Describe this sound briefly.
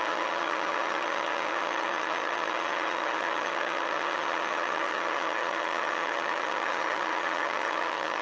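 Volvo FM fire truck's diesel engine running to drive the aerial platform's hydraulics, with a steady whine over the engine.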